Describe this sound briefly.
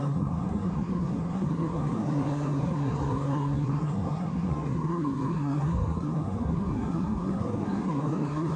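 Motorcycle engine running at a steady cruising speed, with wind rushing over the microphone.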